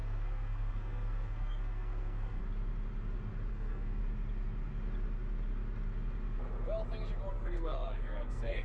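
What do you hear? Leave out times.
Pickup truck driving across a stubble field, its engine and tyres a steady rumble.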